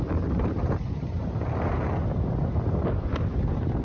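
Wind buffeting the microphone on a speedboat running fast, over the rush of the engine and of water along the hull. There are two short, sharp knocks about three seconds in.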